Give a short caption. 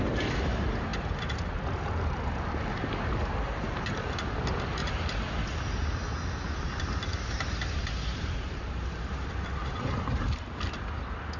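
Noise of a bicycle ride along a city street: a steady rumble of wind and road noise, with car traffic and a few light clicks.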